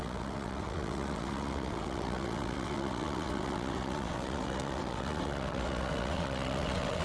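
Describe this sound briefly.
1974 Ford feed truck's engine running as the truck drives across a dirt yard, growing louder as it approaches.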